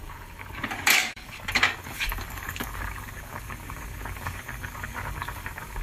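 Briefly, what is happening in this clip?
Saucepan of green peas boiling in salted water, bubbling steadily, with a few sharp clinks and knocks.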